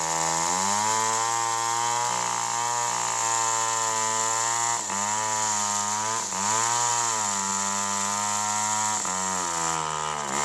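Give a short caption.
Two-stroke chainsaw crosscutting felled teak logs. The engine revs up and falls back again and again as the throttle is worked through the cut.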